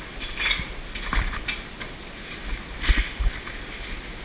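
A bicycle rolling across indoor floors: irregular clicks and rattles from the bike, with a few low thumps, the loudest about three seconds in.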